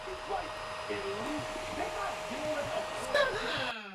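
Football highlights playing on a TV: a steady crowd din with voices wavering through it and a brief louder burst a little over three seconds in.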